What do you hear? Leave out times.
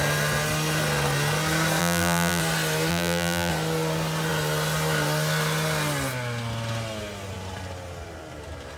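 Petrol two-stroke cut-off saw grinding its abrasive disc through a steel railway rail, the engine at high revs with a hissing, grinding cutting noise. The engine pitch sags and recovers several times as the disc is pressed into the steel.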